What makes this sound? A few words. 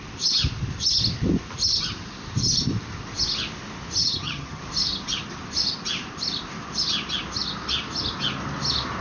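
house sparrow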